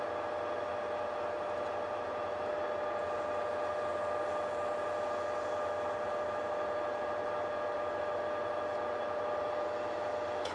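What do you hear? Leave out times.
Metal lathe running steadily with a constant whine from its motor and gearing as it spins the chuck holding a steel motor axle.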